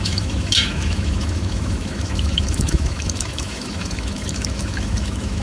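Water splashing and dripping in a basin as a hand moves through it and lifts out, over a steady low hum, with one sharp click about half a second in.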